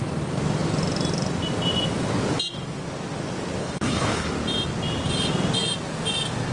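Busy street traffic with motorcycle and scooter engines running, and short high-pitched horn beeps, several in quick succession in the second half.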